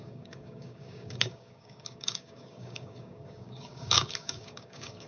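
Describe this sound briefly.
Sharpie marker scratching on a paper tracker card as it is coloured in, with scattered clicks from markers being picked up, handled and set down.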